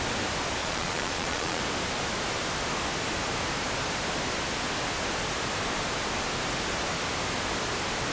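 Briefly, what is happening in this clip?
Loud, steady static hiss with no other sound in it: the empty audio channel of an analog 5.8 GHz FPV video feed.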